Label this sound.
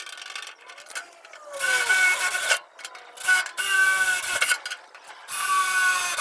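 cordless drill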